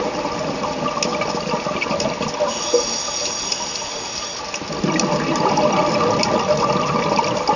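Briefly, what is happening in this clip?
Scuba diver breathing through a regulator.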